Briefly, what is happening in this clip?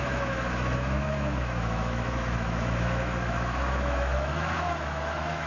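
Mitsubishi Canter diesel truck engine pulling under load across soft, rutted ground, its pitch rising and falling with the throttle and a wavering whine above it. The truck is blowing black exhaust smoke as it works.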